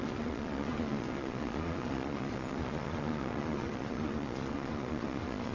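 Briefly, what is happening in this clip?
Detroit Diesel Series 60 engine of a 2002 MCI D4000 coach heard from the rear of the cabin, running steadily at road speed over tyre and road noise.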